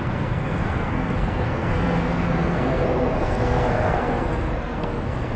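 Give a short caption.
Steady street traffic.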